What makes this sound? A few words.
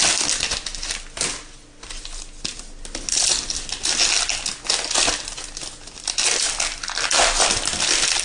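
card pack wrapper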